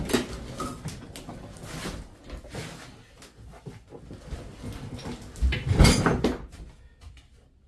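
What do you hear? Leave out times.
Scrap metal being handled and loaded: an irregular run of knocks, clanks and scrapes.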